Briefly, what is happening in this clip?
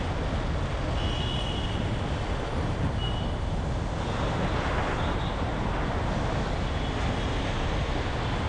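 Steady road traffic noise from a drive on a busy city highway, a dense rumble heaviest in the low end, with a few short high-pitched tones now and then.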